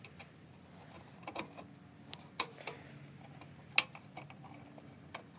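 Irregular light clicks and small metallic taps as an LED headlight unit is handled and seated in a VW Beetle's metal headlight ring. The sharpest click comes a little under two and a half seconds in, another about a second later.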